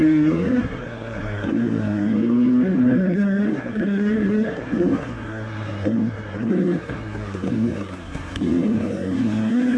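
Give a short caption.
2018 KTM 300XC single-cylinder two-stroke dirt bike engine, through a stock pipe and FMF Turbine Core 2.1 silencer, revving up and down constantly under hard trail riding.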